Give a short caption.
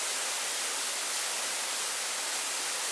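Steady, even hiss of rushing water, unbroken and without changes.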